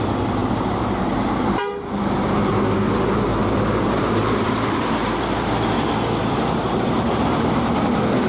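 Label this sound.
bus horn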